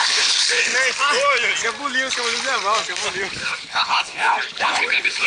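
A person plunging into shallow lake water, a big splash that dies away in the first half-second, followed by several people's voices calling out over the water.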